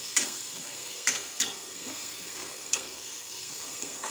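Chopped tomatoes, onions and spices sizzling in oil in a metal kadhai as a spatula stirs them, with a sharp knock of the spatula against the pan about once a second.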